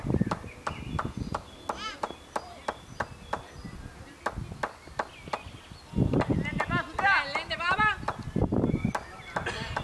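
Open-air sound from a cricket field: sharp clicks recur through the whole stretch, with low gusts and loud raised voices calling out about two-thirds of the way through, as the ball is played.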